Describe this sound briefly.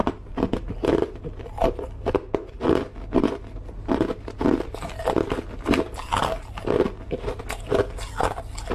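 Hard clear ice chunks being bitten and chewed, a steady run of sharp crunches and cracks of ice breaking between the teeth.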